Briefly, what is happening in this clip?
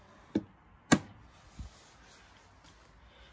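A light knock.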